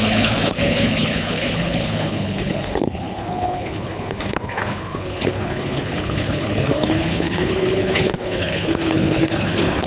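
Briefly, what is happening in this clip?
Mitsubishi Colt Diesel dump truck's diesel engine running as the truck drives along a dirt track, its note stepping up and down in pitch.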